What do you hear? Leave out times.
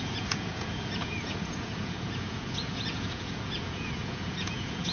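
Small birds chirping in short, scattered calls over a steady outdoor background.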